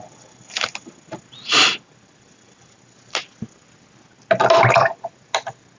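A few faint, scattered clicks and scrapes of a paintbrush working against a plastic paint palette. There is a short hiss about one and a half seconds in, and the loudest cluster of taps comes about four and a half seconds in.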